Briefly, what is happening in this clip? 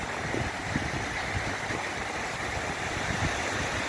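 Small waves breaking and washing up a sandy beach, a steady surf hiss, with wind rumbling on the microphone.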